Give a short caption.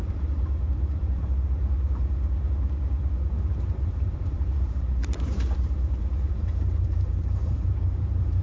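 Steady low rumble of a truck's engine and drivetrain inside the cab as it crawls down a rough dirt trail.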